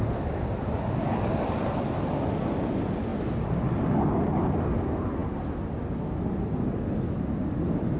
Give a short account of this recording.
Sound of the waves, At the seaside, Standing on the embankment, Traffic Sound, Zoom H6 XY +Rode NT4